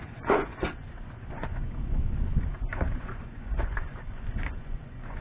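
Old wooden steps, weathered boards on a rusty metal frame, being shifted and stood upright: a series of short knocks and clatters, the loudest about half a second in, over wind rumbling on the microphone.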